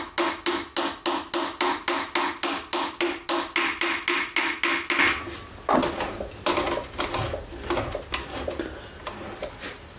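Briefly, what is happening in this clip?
A hacksaw cutting a steel rod clamped in a vise.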